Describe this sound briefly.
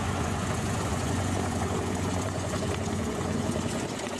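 Junkers Ju 52 trimotor's radial engines running on the ground, a steady rough drone with a fast beat.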